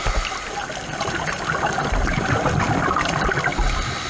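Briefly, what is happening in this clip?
Scuba diver's regulator breathing heard underwater through a camera housing.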